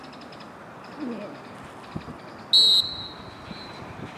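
A sports whistle blown once in a short, sharp blast about three seconds in, the signal that starts a sprint. Faint rapid bird chirping comes earlier.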